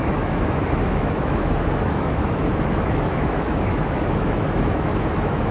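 Steady low rumble of outdoor city background noise, even and unchanging, without any distinct event.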